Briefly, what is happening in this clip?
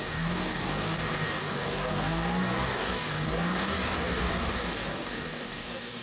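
Mitsubishi L200 pickup's engine working under load in deep mud.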